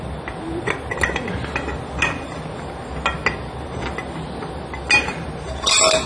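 Two metal motorcycle exhaust header pipes being handled on a tile floor: faint scattered taps and clicks as they are shifted, then a couple of louder clatters near the end as the pipes knock together and against the tiles.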